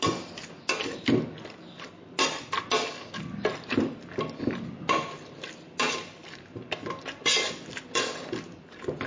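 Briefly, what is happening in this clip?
A metal potato masher mashes soft cooked eggplant and tomato in a metal pressure-cooker pot.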